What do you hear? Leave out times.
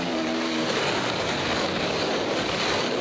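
2012 KTM motocross bike's engine revving, its pitch rising and dropping again and again as the rider works the throttle, heard from onboard with wind rushing over the microphone.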